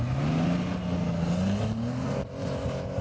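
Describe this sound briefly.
Toyota off-roader's engine revving hard to drive out of a soft-sand hole on a dune, on aired-down tyres in low range.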